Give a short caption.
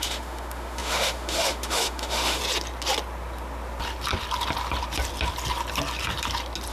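Cabbage shredded with a handheld slicer, in sharp rasping strokes, into a glass measuring cup.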